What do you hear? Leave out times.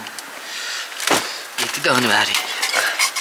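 Short clinks, knocks and rustles of household belongings being handled and packed.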